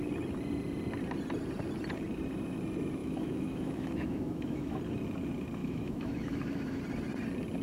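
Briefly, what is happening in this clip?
Boat motor running steadily.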